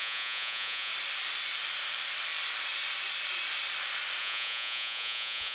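Angle grinder with a diamond disc cutting porcelain stoneware tile: a loud, steady hiss of the cut. Right at the end the level begins to drop and a falling whine sets in as the disc starts to wind down.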